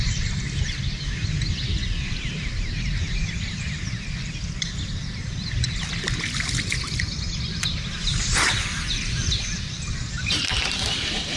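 Outdoor ambience: a steady low rumble like wind on the microphone, with faint birds chirping and a single sharp click about ten and a half seconds in.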